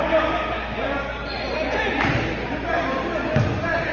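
A basketball bouncing on an indoor gym floor, with a few thumps of the ball, while people's voices call out across the hall, echoing.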